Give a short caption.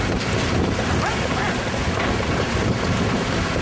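Strong wind buffeting the microphone on a sailing yacht's deck, a heavy rumble over the rush of choppy water.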